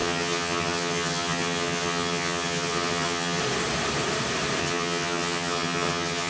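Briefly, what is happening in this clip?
Bosch gas furnace's blower fan running steadily: an even rush of air with a faint hum, while the burner and heat pump have not yet fired up.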